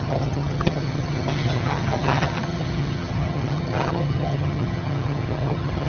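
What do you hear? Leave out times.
Grocery store background noise: a steady low hum with faint voices in the background and occasional knocks.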